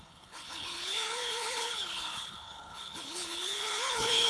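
JQ Racing THECar Black Edition, a 1/8-scale nitro buggy, with its glow engine revving on and off the throttle as it is driven. The pitch climbs, holds, dips about two and a half seconds in, then climbs again to its loudest near the end.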